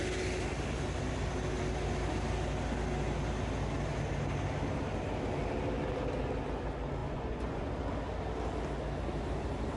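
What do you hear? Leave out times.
Engine idling: a steady, unchanging hum with no revving.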